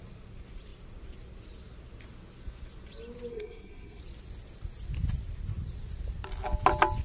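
Outdoor ambience with faint, scattered bird chirps. A low rumble comes in a little past halfway, and a brief, louder sound with a few tones follows near the end.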